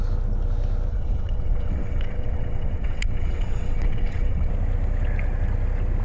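Fishing boat's engine running steadily, a low rumble with a steady hum over it, and wind on the microphone. A single sharp click about halfway through.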